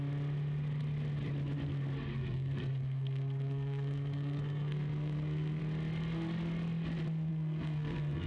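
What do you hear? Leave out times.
Honda CBR929RR Fireblade's inline-four engine running loud under steady throttle, heard close from a tank-mounted camera.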